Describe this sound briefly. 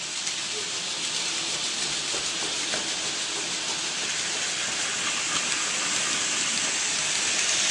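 HO scale model freight train rolling on its track: a steady rushing noise of wheels on the rails that grows louder as the train approaches and its boxcars pass close by.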